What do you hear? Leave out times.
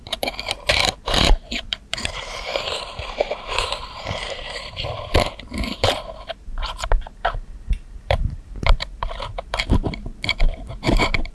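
A metal ear pick scraping and scratching at the opening of an ear-shaped microphone: a rapid run of close, crackly scrapes and clicks, with a few brief pauses.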